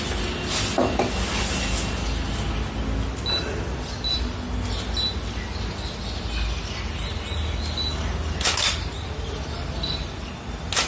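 A Canon EOS 1300D DSLR and a mug being handled on a desk: a knock about half a second in, then two sharp shutter clicks from the camera, one about 8.5 seconds in and one near the end. A few faint short high beeps and a steady low hum lie under it.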